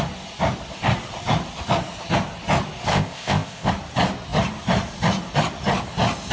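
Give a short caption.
GWR Modified Hall 4-6-0 steam locomotive 6960 Raveningham Hall working a train away from the station, its exhaust beats quickening from slow chuffs to a fast, even rhythm as it gathers speed and draws closer.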